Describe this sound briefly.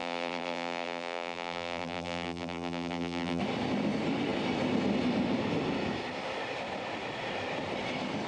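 Container flatcars of a freight train passing close by, their wheels running steadily over the rails.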